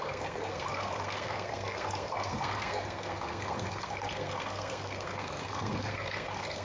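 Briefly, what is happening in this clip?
Steady running water, like a tap filling a tub, with a few dull thumps.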